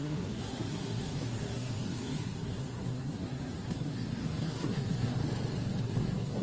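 Road traffic passing the crossing: a steady low engine drone with a hiss of tyres.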